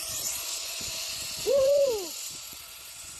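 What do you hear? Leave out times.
Low wind rumble on the microphone over a steady hiss.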